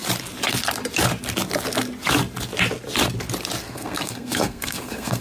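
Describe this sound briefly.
Hands squeezing, kneading and pressing slime.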